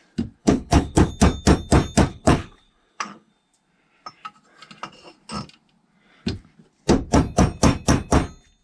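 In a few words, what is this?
seal driver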